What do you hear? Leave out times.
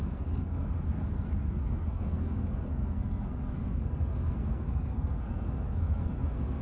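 Road noise inside a moving car at highway speed: a steady low rumble of tyres and engine.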